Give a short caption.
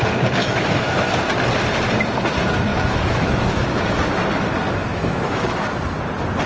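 Blackpool tram running past close by, its wheels rolling on the street rails with a few clacks.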